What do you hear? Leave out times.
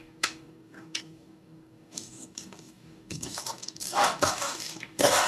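Kitchen handling sounds on parchment paper: a few light clicks of chopped pecan pieces as candy is pressed into them.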